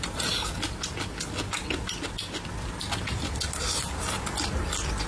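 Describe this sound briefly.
Close-miked eating sounds: biting and chewing with many crisp, wet mouth clicks at a quick, irregular pace, beginning with a bite into a pickled green chili pepper.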